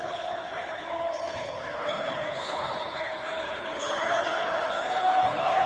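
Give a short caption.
A basketball dribbled and bouncing on a hardwood court during play, with players' shouts and calls echoing in a large gym.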